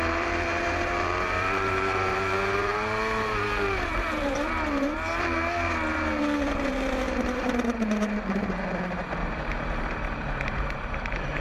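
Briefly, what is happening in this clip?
600cc sport motorcycle engine at racing speed, heard from on board.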